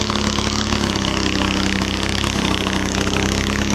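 A small boat's engine running steadily at a constant speed, with a fast, even beat, getting a little louder near the end.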